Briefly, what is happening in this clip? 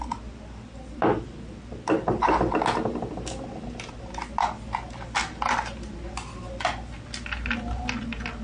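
Scattered sharp plastic clicks and light knocks as the HUINA 1592 excavator's toy remote control is handled.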